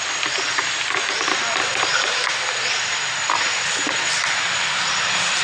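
Jungle insect ambience: a steady high insect tone with faint chirps about once a second, and scattered sharp clicks and taps, the loudest a little under two and a half seconds in.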